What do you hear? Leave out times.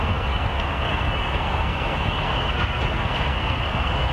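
Class 40 diesel locomotive 345 approaching, its English Electric 16-cylinder engine giving a steady low rumble.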